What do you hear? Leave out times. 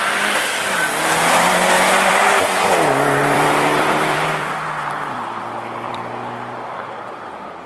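Mitsubishi Lancer Evolution rally car's turbocharged four-cylinder engine revving hard, rising and dropping in pitch through repeated gear changes.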